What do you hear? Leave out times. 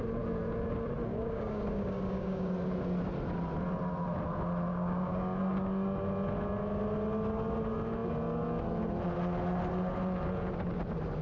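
Mazda MX-5 race car's four-cylinder engine heard from on board under racing load.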